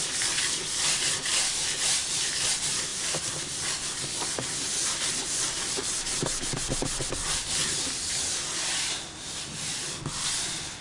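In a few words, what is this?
tissue rubbing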